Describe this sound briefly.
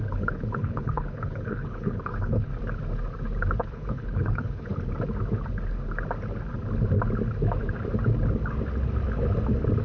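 Water splashing and rushing along the hulls of a Hobie Tandem Island trimaran under sail, with irregular small slaps throughout.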